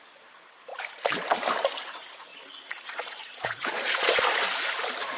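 A hooked patin catfish thrashing and splashing at the water surface beside a boat, in two spells: one about half a second in and a louder one about three and a half seconds in. A steady high insect buzz runs underneath.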